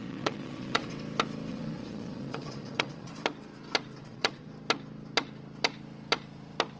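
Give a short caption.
Wooden mallet striking a timber-framing chisel, chopping out a bridle joint in a rafter.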